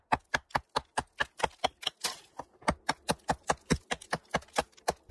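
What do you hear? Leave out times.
A hatchet striking the top of an old brick wall.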